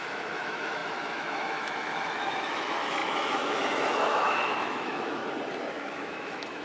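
Chevrolet C7 Corvette Stingray's 6.2-litre LT1 V8 running at low speed, heard from behind the car at its quad exhaust. It grows louder to a peak about four seconds in, then eases off.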